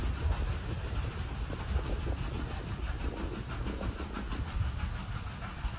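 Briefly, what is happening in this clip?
Steam locomotive working out of sight in the distance.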